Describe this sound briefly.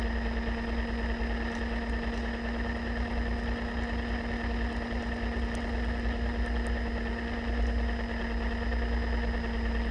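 Underwater scooter (diver propulsion vehicle) motor running with a steady hum.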